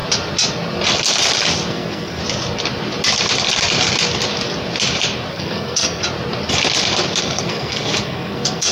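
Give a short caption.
Light, irregular clicks and short rustles: square snap pretzels being set down one at a time on a metal baking sheet, with the pretzel bag handled in between.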